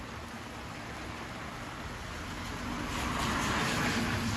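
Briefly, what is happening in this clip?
Steady rain pattering, with a wood fire crackling faintly now and then.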